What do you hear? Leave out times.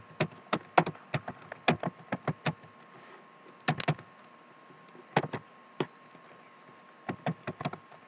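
Typing on a computer keyboard: quick runs of key clicks broken by short pauses.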